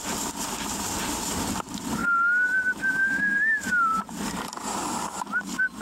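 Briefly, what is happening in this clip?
A person whistling.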